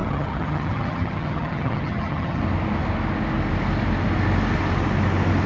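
Outdoor ambience: a steady low engine-like hum over a wash of traffic noise, growing a little louder about halfway through.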